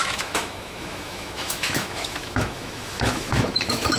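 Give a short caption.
Pliers and the thin metal ribs of an umbrella frame clicking and clinking at irregular intervals as the frame is worked on by hand in a rib repair.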